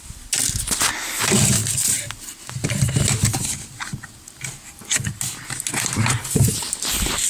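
Handling noises from a rabbit hutch: a metal bowl clip being worked and a bowl knocking against the hutch floor, with scattered clicks, muffled thuds and rustling straw.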